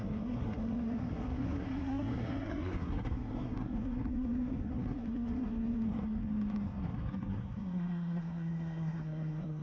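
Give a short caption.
Motorcycle engine heard onboard under way on a race track.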